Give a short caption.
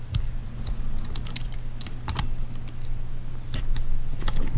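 Irregular small metal clicks and taps from snap-ring pliers working a snap ring into the bore of a Honda GL1500 rear brake master cylinder, over a steady low hum.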